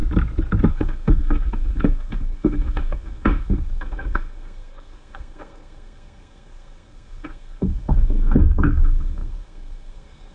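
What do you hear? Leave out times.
Knocking, bumping and handling noise on a plastic sit-on-top kayak as the angler shifts and handles gear.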